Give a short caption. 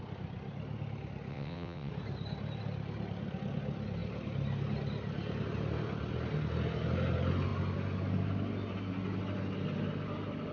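Street traffic.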